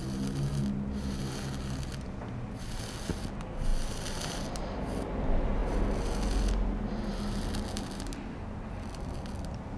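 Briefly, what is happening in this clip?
Shredded food sizzling against the bare heated coil of a rebuildable vape atomizer, in a series of short hissing bursts that start and stop sharply as the coil is fired again and again.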